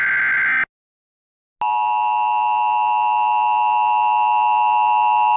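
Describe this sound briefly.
Television emergency broadcast alert tones.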